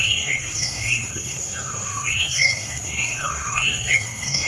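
Birds chirping and calling in woodland: many short chirps and falling whistled notes overlapping, over a faint steady high-pitched whine.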